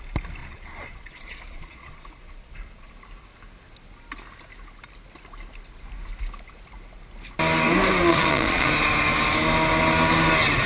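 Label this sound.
jet ski engine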